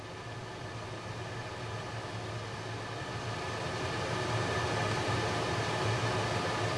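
Large industrial exhaust fan running with a steady low mechanical hum and whir, growing steadily louder.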